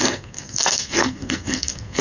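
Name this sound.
slime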